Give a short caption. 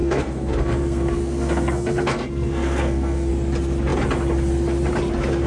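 Kubota 080 excavator's diesel engine running steadily at working speed.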